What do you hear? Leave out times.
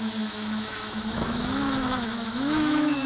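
Quadcopter's electric motors and propellers buzzing in flight, picked up by the camera on board.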